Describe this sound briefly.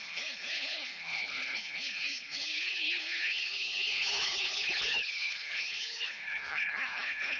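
Axial .28 two-stroke nitro engine of an HPI Savage X monster truck running hard, its pitch rising and falling as the throttle is worked.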